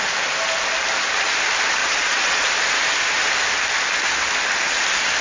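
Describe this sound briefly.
Concert hall audience applauding.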